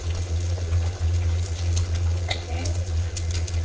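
Egg and onions frying in a pan, a light sizzle with scattered crackles, over a steady low hum.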